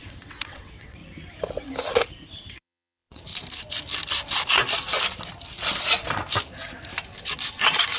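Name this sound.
knife chopping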